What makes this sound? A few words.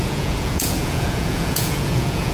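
shuttlecock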